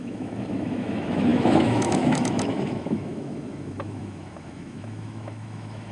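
Car engine revving as it drives hard across a dirt-and-grass paddock, heard from a distance. It swells to its loudest around one and a half seconds in, with a few sharp clicks, then settles to a steadier low drone as the car moves away.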